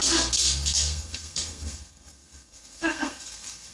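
Young blue-and-gold macaw chick giving short begging calls while being hand-fed: one at the start and another about three seconds in.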